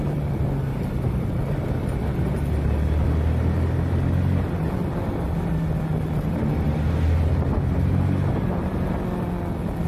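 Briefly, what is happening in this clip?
Motorcycle engine heard from on board while riding, its note rising and falling several times as the throttle opens and eases off, with wind rushing over the microphone.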